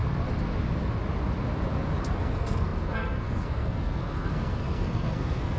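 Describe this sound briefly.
City street traffic: a steady din of cars and motor scooters.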